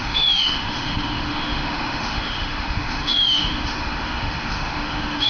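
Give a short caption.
A bird calling repeatedly.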